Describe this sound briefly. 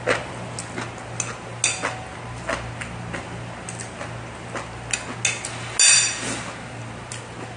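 Metal chopsticks clicking and clinking against ceramic plates of noodles, mixed with scattered eating sounds, over a steady low hum.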